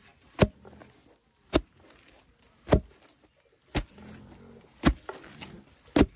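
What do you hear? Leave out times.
A long wooden pestle pounding steamed glutinous rice in a stone mortar into dough for rice cakes.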